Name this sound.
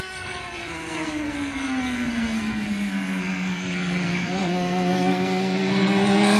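racing motorcycle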